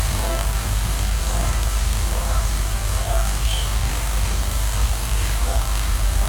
ICE station, Limburg an der Lahn, Deutschland - high voltage line
crackling high voltage power line near Limburg ICE train station
(Sony PCM D50, DPA4060)
Limburg, Germany, 29 October 2014, ~12:00